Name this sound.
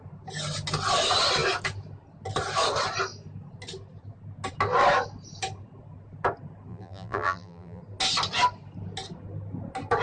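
spoon stirring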